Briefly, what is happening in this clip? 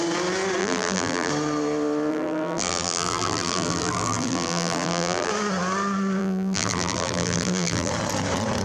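Rally car engines at full throttle, one car after another, with abrupt changes as each new car comes in. The engine pitch climbs, drops at gear changes and swings up and down as the drivers come on and off the throttle through corners, with tyre noise from sliding.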